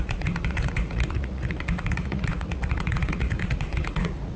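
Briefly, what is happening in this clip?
Typing on a Lofree Flow gasket-mounted low-profile keyboard with Kailh Full POM linear switches, PBT keycaps and a PC plate, built for a soft pebble-like typing sound.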